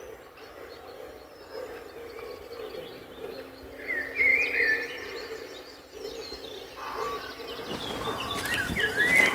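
Birds chirping over a quiet outdoor ambience, with short bursts of chirps about three and a half seconds in and again near the end.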